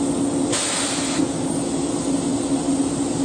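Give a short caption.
Jōshin Electric Railway 700 series electric train (a former JR 107 series two-car set) rolling slowly past over pointwork, its wheels clicking over rail joints and switches.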